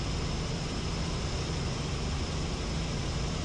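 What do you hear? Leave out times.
Helicopter in steady flight: a loud, even low drone with a thin, steady high whine over it.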